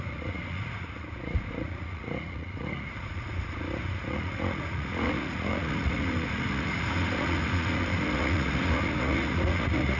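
Dirt bike engine heard from the rider's helmet camera, its pitch rising and falling as the throttle is worked over a rough trail, getting louder in the second half. A few sharp knocks sound as the bike hits bumps.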